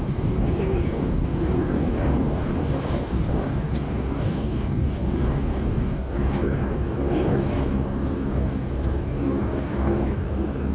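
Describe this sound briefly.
Steady harbour-side wind noise with a low motor drone beneath it.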